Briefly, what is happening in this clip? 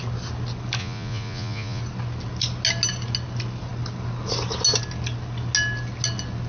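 A metal spoon clinking against a ceramic bowl of ramen broth in scattered, ringing taps, with short sips and slurps of soup between them.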